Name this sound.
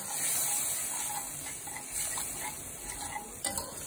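frying food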